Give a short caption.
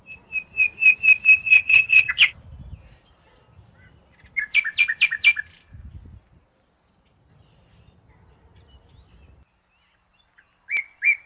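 Songbird singing: about six phrases, each a few clear notes running into a rapid trill, with pauses between them. A steady background hiss comes in under the last two phrases.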